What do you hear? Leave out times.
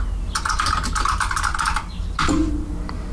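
Typing on a computer keyboard.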